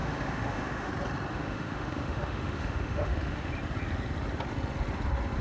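Outdoor field ambience: a low, uneven rumble with a faint thin tone through the middle seconds, swelling near the end.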